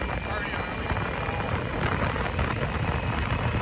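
Steady wind and road noise from a Yamaha Super Ténéré motorcycle under way, picked up by a phone mounted just behind the windshield, with a low engine rumble underneath.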